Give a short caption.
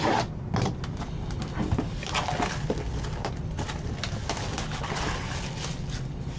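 A cardboard Panini Court Kings trading-card hobby box being handled and opened by hand: irregular tearing, crinkling and scraping of its wrapping and cardboard.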